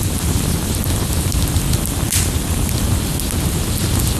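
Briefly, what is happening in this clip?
Wood campfire burning with a steady low rumble, sharp pops and crackles breaking through at irregular moments.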